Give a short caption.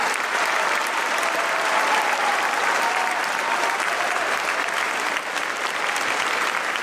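Opera audience applauding steadily during the cast's curtain call, with a few voices calling out above the clapping.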